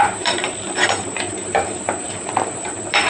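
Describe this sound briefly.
Steel ladle clinking and scraping irregularly against a nonstick kadai as fried makhana (fox nuts) are scooped out of hot oil, with a faint steady sizzle of the oil underneath.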